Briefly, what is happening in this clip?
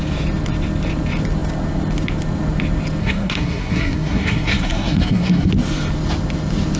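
Hands and stiff 3 mm leather cord rustling and rubbing as a snake knot is worked and pulled through, with faint scattered ticks over a steady low hum.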